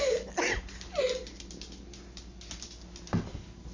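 A rat terrier gives three short falling whines in the first second and a half, the middle one loudest, then a single sharp knock comes about three seconds in, over faint scattered ticks.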